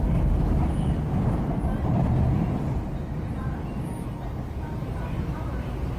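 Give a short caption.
MTR East Rail Line R-Train, a Hyundai Rotem electric multiple unit, running as heard from inside the car.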